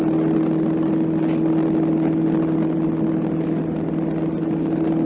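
Steady drone of a light single-engine propeller aircraft's engine and propeller, heard inside the cockpit while climbing. It is an even, unchanging hum.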